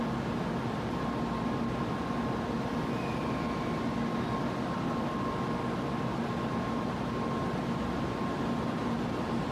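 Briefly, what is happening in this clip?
N700 series Shinkansen train at the platform with a steady electrical hum.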